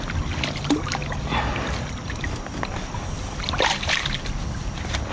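Shallow creek water running steadily around a wading angler's legs and landing net, with three short splashes and knocks as a hand works in the net among weeds and a trout; the loudest is about three and a half seconds in.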